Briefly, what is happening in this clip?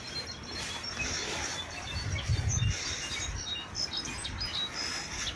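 Small songbirds chirping with many short, high notes.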